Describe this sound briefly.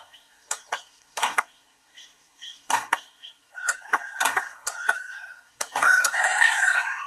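Roosters crowing.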